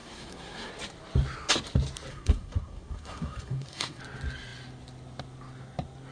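Scattered knocks and clicks of a handheld moisture meter being moved and pressed against wooden roof sheathing. A low steady hum joins about three and a half seconds in.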